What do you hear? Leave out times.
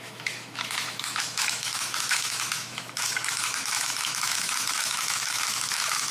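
Plastic film-winding mechanism of a Manual reusable 35 mm film camera ratcheting in long stretches of dense fine clicking as the knob is turned to wind the film back into its cartridge. Later come shorter bursts and single clicks.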